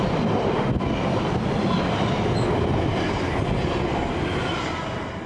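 Container freight train passing close by at speed, its wagon wheels rumbling and clattering on the rails. The sound fades away near the end as the last wagons go by.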